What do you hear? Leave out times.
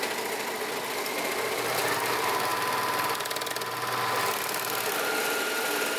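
Serger (overlock sewing machine) stitching fabric in several runs, its motor whine rising as it speeds up and falling as it stops.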